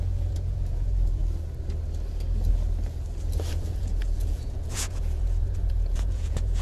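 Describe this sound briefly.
Low steady rumble of a car's engine and tyres heard from inside the cabin while driving slowly on a snow-covered road.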